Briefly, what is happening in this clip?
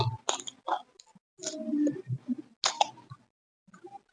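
Close-miked chewing of white edible chalk (clay).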